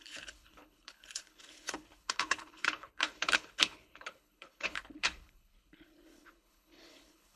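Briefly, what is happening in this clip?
Hands handling a plastic capsule coffee machine and pulling off its plastic packing strips: a string of light clicks and knocks of plastic parts.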